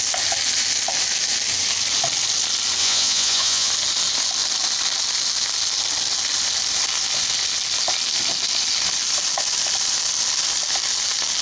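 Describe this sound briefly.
Skinless chicken breasts sizzling in melted butter in a skillet: a steady frying hiss, with a few short clicks scattered through it.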